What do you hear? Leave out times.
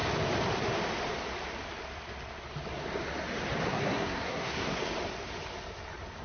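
Small sea waves breaking and washing up a beach.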